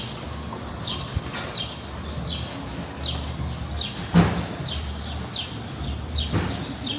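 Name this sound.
bird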